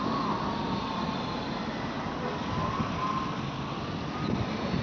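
Road traffic: cars driving past, a steady rush of noise with a faint wavering whine over it.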